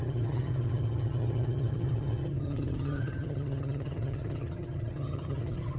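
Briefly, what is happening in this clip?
An engine running steadily at a constant speed, with scattered metal clanks and knocks now and then.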